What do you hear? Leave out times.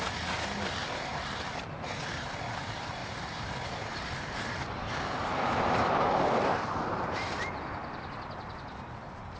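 An SUV driving past on the street.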